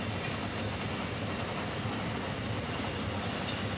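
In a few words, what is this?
freight train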